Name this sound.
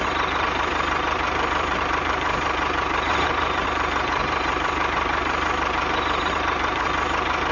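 toy tractor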